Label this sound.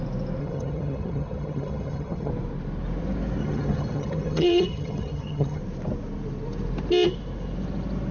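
car horn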